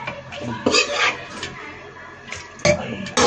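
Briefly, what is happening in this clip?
Metal spatula and ladle clinking and scraping against a kadai and an aluminium pressure cooker as vegetables are scooped into the dal.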